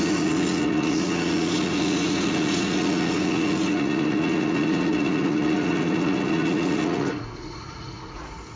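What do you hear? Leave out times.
Record Power wood lathe running with sandpaper held against a spinning wooden chisel handle: a steady motor hum under the rasping hiss of the abrasive on the wood, which comes and goes as the paper is pressed on and eased off.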